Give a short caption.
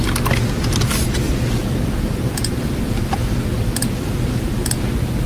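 Typing on a computer keyboard.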